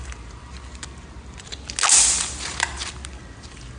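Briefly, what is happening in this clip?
Glitter slime being squeezed and stretched by hand, giving scattered sticky clicks and crackles.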